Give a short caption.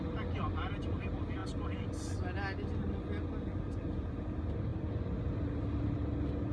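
Steady low drone of a semi-truck's engine and road rumble heard from inside the cab at highway speed.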